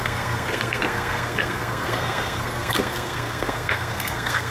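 Close-up chewing of a bite of a cheese-filled Cool Ranch Doritos Loaded snack dipped in ranch: scattered soft crunches and wet mouth clicks over a steady low hum.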